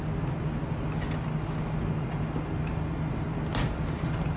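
Steady low background hum, with a few faint clicks and one sharp click near the end as a BNC connector is pushed onto a DVR's rear video input and twisted to lock.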